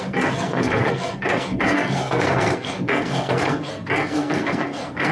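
Cricut Maker 3 cutting machine working on smart vinyl: its tool carriage and feed rollers move in short, uneven runs, with a string of irregular clicks and knocks a few times a second.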